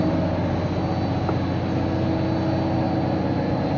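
Steady mechanical hum of running condenser fans and refrigeration machinery: an even drone with several steady tones.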